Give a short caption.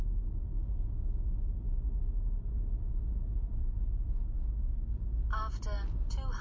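Steady low road and engine rumble inside a moving car's cabin. It eases slightly.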